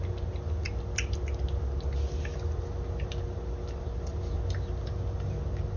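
A kitten licking and smacking at a squeeze-tube cat treat, heard as scattered small wet clicks through the first two-thirds, with a brief rustle about two seconds in, over a steady low hum.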